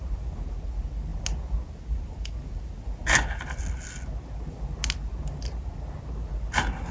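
Tiny metal spoon clicking against a small bowl as it scoops and scatters sugar sprinkles, a handful of sharp clicks spread out, the loudest about three seconds in followed by a brief rattle of the little beads.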